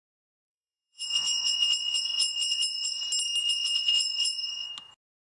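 Bells jingling rapidly, a steady high ringing shaken into many quick strikes, starting about half a second in and stopping abruptly some four seconds later.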